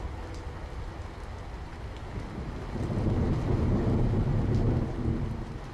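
Steady rain falling, with a low roll of thunder that swells about halfway through and fades near the end.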